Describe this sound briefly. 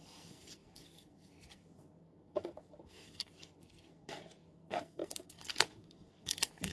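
Handling of trading cards and booster-pack wrappers off camera.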